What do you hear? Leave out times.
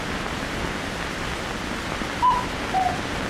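Steady hiss of an early optical film soundtrack.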